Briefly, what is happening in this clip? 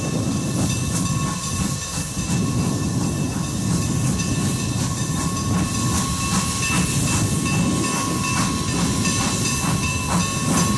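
Steam locomotive working a passenger train, its exhaust chuffing over a dense rumble and growing louder as it approaches.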